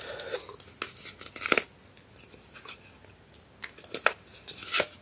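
Small perforated paper tabs being bent and torn out of a cardboard fruit fly trap card: faint paper tearing with a few sharp snaps spread apart, the clearest about one and a half seconds in and two more near the end.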